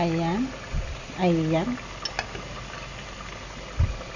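Sweet potato slices deep-frying in a pot of oil: a steady sizzle. A voice sounds twice briefly in the first two seconds, and two sharp clicks come near the middle.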